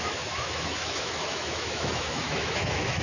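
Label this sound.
wind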